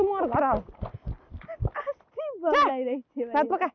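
Women's voices shouting and crying out as they scuffle, in short broken calls; the loudest, highest cry comes near three seconds in, rising and then falling in pitch.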